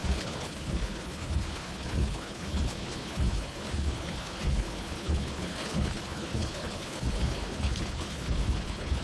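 Heavy rain falling steadily, with a deep, uneven rumble underneath.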